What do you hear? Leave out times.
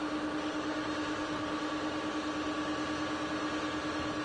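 John Deere 9560R tractor's six-cylinder diesel running steadily with a strong, even hum, driving the hydraulics that tip a loaded Miskin DW25 dump wagon to unload it.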